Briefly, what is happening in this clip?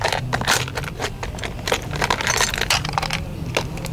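Irregular clicks and knocks of hard plastic toys being handled: a toy trash bin and a Bruder toy garbage truck.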